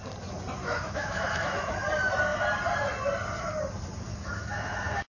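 An animal call held for several seconds and wavering in pitch, similar to a rooster crowing, over a low hum. It starts and stops abruptly.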